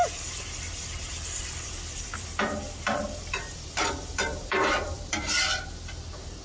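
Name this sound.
griddle spatula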